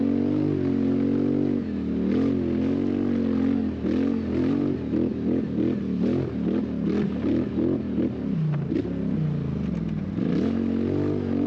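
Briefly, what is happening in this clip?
ATV engine running hard, its pitch rising and falling over and over as the throttle opens and closes, with scattered knocks and rattles.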